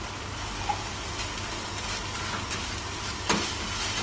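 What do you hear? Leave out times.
Shredded chicken filling sizzling gently in a nonstick frying pan while a wooden spatula stirs it.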